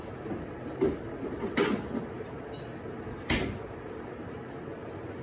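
A kitchen door being opened and shut out of view: a few short knocks and clacks, the sharpest about one and a half and three seconds in.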